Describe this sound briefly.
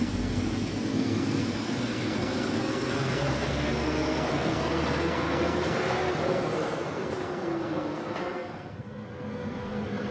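City traffic heard while driving.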